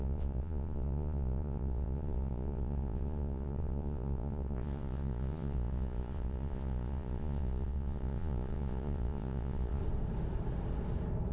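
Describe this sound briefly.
Steady road noise inside a moving car at highway speed: engine and tyre rumble.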